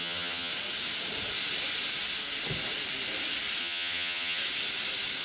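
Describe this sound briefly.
Steam locomotive hissing steadily as steam blasts out of its open cylinder cocks on both sides.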